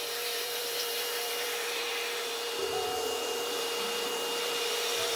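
Vacuum cleaner running steadily with a constant whine, its crevice nozzle sucking toner residue out of a copier imaging unit's frame.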